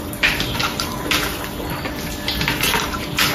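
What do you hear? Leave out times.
Wet squelching and smacking of bare hands mixing rice with fish curry on metal platters, with chewing and lip smacks as mouthfuls are eaten; many small irregular clicks over a faint steady hum.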